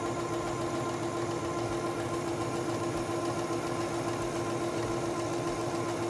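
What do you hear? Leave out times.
Singer Stylist 7258 computerized sewing machine stitching a serpentine stitch at a shortened 0.8 stitch length. Its motor and needle run with a steady whine at one constant speed throughout.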